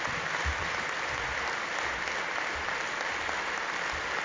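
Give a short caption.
Large audience applauding.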